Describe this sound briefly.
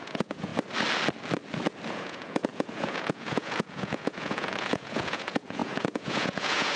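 Fireworks finale.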